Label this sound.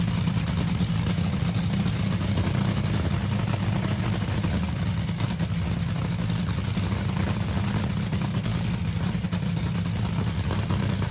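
dragster engine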